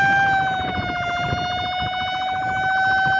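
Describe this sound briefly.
Fire truck's emergency warning tone sounded continuously while responding, one steady high-pitched tone with a buzzing edge.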